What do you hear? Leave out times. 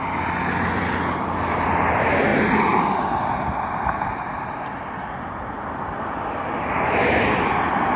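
Road traffic.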